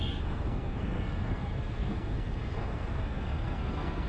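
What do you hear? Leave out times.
Jammed road traffic: a steady rumble of engines with horns honking now and then.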